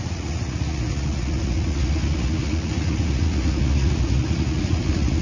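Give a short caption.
Tractor-driven Jangir tokri-model thresher running while threshing chickpeas, powered by a 39 hp Eicher 368 tractor.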